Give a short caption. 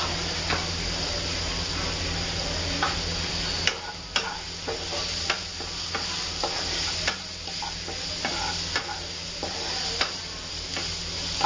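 Chopped onions and green chillies sizzling in hot oil in a nonstick kadai, stirred and scraped with a wooden spatula that clicks and taps against the pan, over a steady low hum.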